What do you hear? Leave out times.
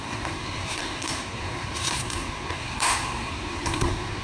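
A leather wallet being handled: irregular sharp clicks and taps.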